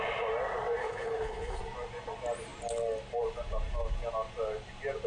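Aviation radio traffic between a pilot and the control tower: faint, thin-sounding voices on a narrow-band radio channel.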